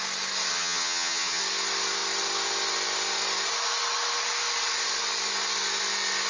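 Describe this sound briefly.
Corded electric drill spinning a pen-mill trimming bit while a wooden pen blank with a glued-in brass tube is pressed onto it, the cutter scraping the wood and brass square.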